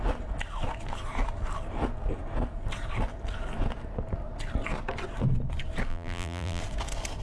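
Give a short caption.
Freezer frost being bitten and chewed close to a lapel microphone: irregular crunching and crackling, under a faint steady hum.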